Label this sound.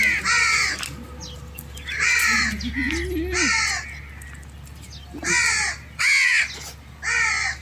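crow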